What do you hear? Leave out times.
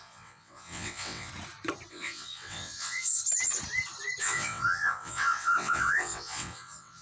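Cinereous tits (gelatik batu) calling in a cage: repeated high, thin chirps, with spells of lower chirping, over scattered knocks and scrapes from the wooden nest box being handled and opened.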